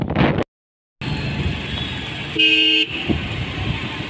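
Wind buffeting the microphone while riding, then after a brief cut, road traffic noise with a single vehicle horn honk lasting about half a second, a little under two and a half seconds in.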